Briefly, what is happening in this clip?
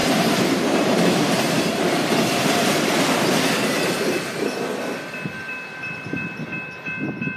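Autorack freight cars rolling past on jointed wheels.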